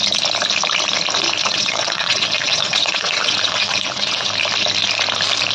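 Whole small brinjals sizzling and crackling in hot oil in a kadai as more are dropped in, a steady dense spitting with many small pops. Their moisture from soaking in salted water is what makes the oil spit.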